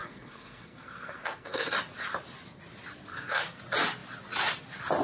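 Heavy cold-press watercolor paper being handled by hand: a faint string of short rustles and scrapes as the stiff torn sheets are lifted, slid and pressed flat, the loudest about four and five seconds in.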